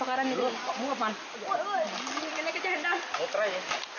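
Casual chatter: the voices of a few people talking near the microphone, not clearly made out.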